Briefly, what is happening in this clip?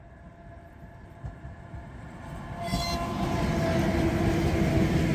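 A ChS7 electric locomotive approaches and passes.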